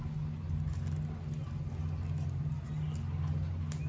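A steady low mechanical hum, as of a running engine or motor, with a couple of faint clicks.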